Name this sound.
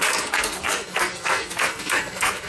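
clapping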